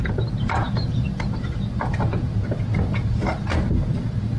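Light clicks and taps of a RadioShack 12-259 weather radio's plastic casing being handled and pressed into place, a little louder twice, over a faint low hum.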